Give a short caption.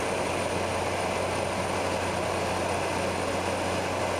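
Turbo Otter's turboprop engine and propeller in flight, heard from inside the cabin: a steady loud drone with a thin high turbine whine that drifts slightly lower.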